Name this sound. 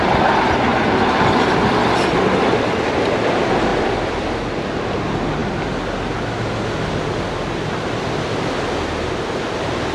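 river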